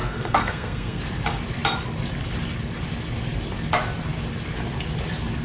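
Glass lab beakers and graduated cylinders clinking and tapping against each other and the bench as solution is poured between them: a scatter of short sharp clinks, the loudest at the very start and about three and a half seconds in, over a steady low room hum.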